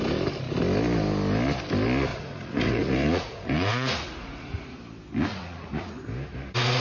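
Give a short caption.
Yamaha YZ250 single-cylinder two-stroke dirt bike engine being ridden hard, its pitch climbing and dropping again and again through throttle and gear changes. It is loudest as it pulls away, grows fainter as the bike rides off, and comes back louder in stretches as it goes around the track.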